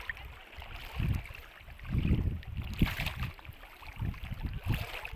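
Shallow sea water sloshing and splashing at the shore, with wind buffeting the microphone in irregular low rumbles.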